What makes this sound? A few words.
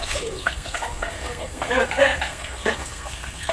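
animal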